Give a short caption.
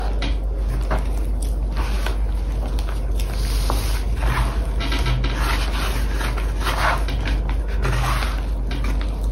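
Hands working a soft, wet flour-and-yeast dough in a bowl, squeezing and folding it: faint, irregular short rubbing strokes.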